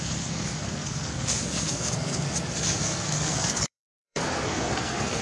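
Steady low rumbling background noise with faint crackles between about a second and a half and three seconds in. The sound cuts out completely for about half a second around three and a half seconds in, then resumes.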